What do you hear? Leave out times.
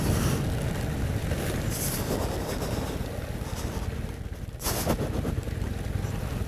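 Harley-Davidson Sportster 883's air-cooled V-twin running steadily under way on a wet road, mixed with wind noise on the microphone and a hiss of road spray. The overall sound eases off gradually.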